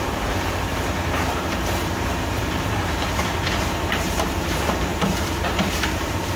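Electric grinding mill running steadily as it grinds cacao into chocolate paste: a loud, even mechanical rumble with scattered clicks and clatter.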